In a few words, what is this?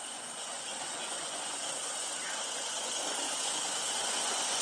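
steam locomotive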